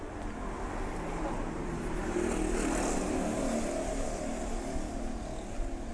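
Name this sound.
car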